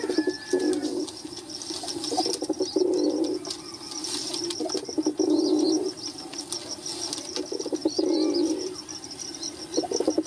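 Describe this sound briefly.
Domestic pigeons cooing, several birds overlapping.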